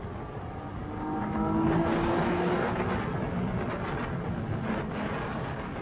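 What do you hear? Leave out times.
Yamaha Tracer 900 GT's three-cylinder engine over wind and road rush.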